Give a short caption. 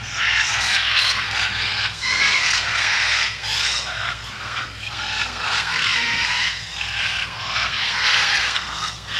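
A flock of macaws squawking loudly, many harsh calls overlapping almost without a break.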